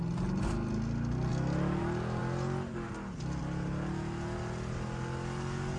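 Chevrolet C5 Corvette's LS1 V8 revving hard at full throttle, heard from inside the cabin, its pitch climbing steadily. About two and a half seconds in there is a quick upshift into third, and the engine pulls and climbs again. The gear goes in cleanly at high RPM, the sign that the new shifter has cured the lock-out from third.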